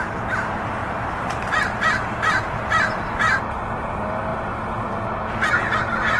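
Crows cawing in two runs of quick repeated caws, the first about a second in and the second about five seconds in, over a steady background hum.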